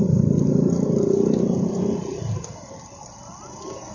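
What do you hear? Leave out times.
A road vehicle's engine passing close by.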